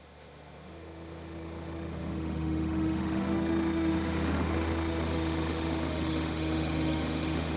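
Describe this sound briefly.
Bobcat mini excavator's diesel engine running steadily under hydraulic load as the machine swings between the rock pile and the truck.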